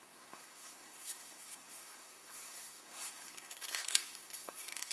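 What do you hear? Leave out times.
Wooden bow drill set being handled, with scattered light rubs and knocks of wood and cord.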